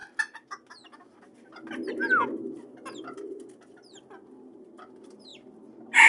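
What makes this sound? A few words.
rooster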